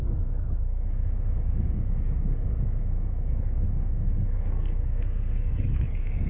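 Steady low rumble of a fishing boat's engine running, with wind buffeting the microphone.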